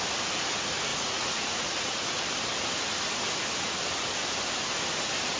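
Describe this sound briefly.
Mountain waterfall pouring down a rock face: a steady, even rush of falling water.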